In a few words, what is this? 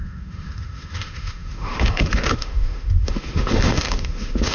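footsteps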